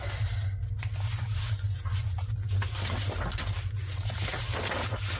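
Sheets of acrylic-painted paper and scrapbook paper rustling and sliding against each other as they are folded and moved on a tabletop, with a louder rustle about four and a half seconds in.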